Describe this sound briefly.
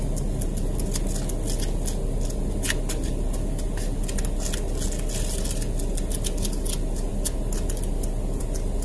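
Pages of a paperback cookbook being flipped through by hand.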